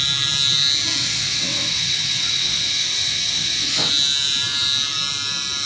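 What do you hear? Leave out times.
Cosmetic tattoo (permanent makeup) pen running: a steady, high-pitched motor buzz whose tone shifts slightly a few times as it works.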